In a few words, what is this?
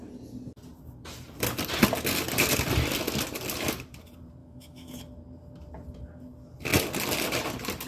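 plastic bag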